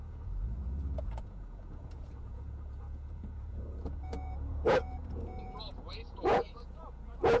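A vehicle's engine running with a steady low rumble, then a dog barking loudly three times in the second half, each bark short and sharp.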